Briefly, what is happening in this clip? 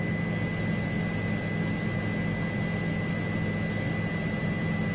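Helicopter turbine engine noise heard from on board.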